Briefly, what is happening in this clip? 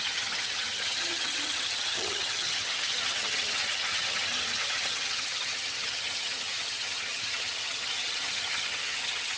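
Fish frying in a pan with a steady sizzle.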